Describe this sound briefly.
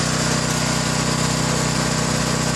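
Champion 7000-watt dual-fuel portable generator's single-cylinder engine running steadily.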